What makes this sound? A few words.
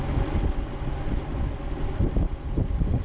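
ultralight aircraft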